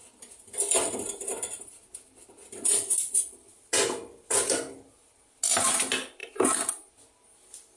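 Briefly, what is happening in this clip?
Irregular metallic clinks and knocks of tools and parts against a gas stove being reassembled, coming in short clusters with pauses between, a few of them sharper.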